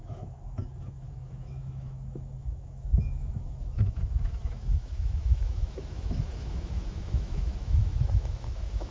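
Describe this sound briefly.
Handling of a wooden Layens beehive.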